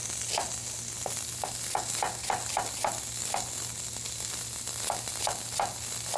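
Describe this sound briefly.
Chef's knife dicing a red onion on a wooden cutting board: a series of sharp knocks of the blade against the board, in uneven runs of quick strokes.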